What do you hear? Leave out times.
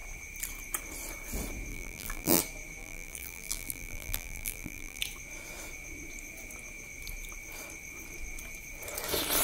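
Close-up eating sounds: a person chewing mouthfuls of rice and duck curry, with wet mouth clicks and smacks and the squelch of fingers working the curried rice.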